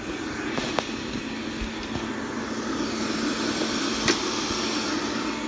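Robit V7s Pro robot vacuum running on carpet, a steady whir of its motor and brushes that grows slowly louder. A few light knocks and one sharp click about three and a half seconds in come from shoes being picked up off the floor.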